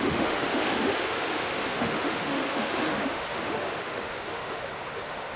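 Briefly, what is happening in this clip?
Sea surf washing against a rocky shore: a steady hiss of breaking water that slowly fades.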